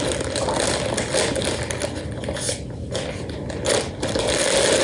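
Clear plastic packaging crinkling as it is handled, in short irregular rustles that die down in the middle and pick up again near the end.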